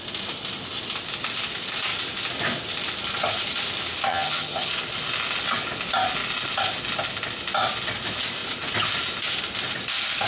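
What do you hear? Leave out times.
Mushrooms sizzling as they fry in oil in a hot pan, with a wooden spatula scraping and knocking against the pan as they are stirred.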